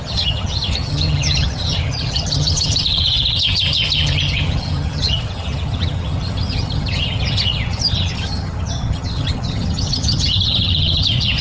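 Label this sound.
bird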